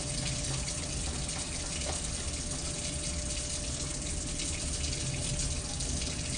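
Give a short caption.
Kitchen tap running in a steady rushing hiss.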